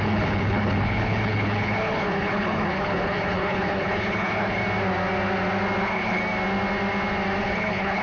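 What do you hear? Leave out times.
Steady motor and propeller drone of a radio-controlled model aircraft, loud and close from a camera on the model itself.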